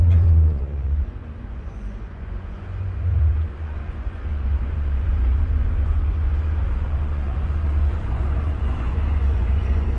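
A vaporetto water bus's diesel engine runs with a low drone, over the wash of water along the hull. The engine eases off about half a second in and builds up again to a steady drone from about four and a half seconds in.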